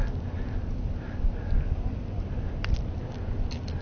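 Wind rumbling on the microphone, with a few sharp little clicks in the last second or so as a plastic crankbait and its treble hooks are worked free of a fish's mouth.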